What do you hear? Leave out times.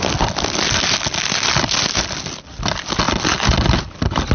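Wrapping being torn and crinkled off a DVD case.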